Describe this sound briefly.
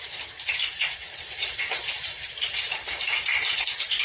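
A gloved hand tossing egg-coated chicken pieces in a glass bowl of flour and cornstarch: faint, soft rustling with scattered small crackles and ticks.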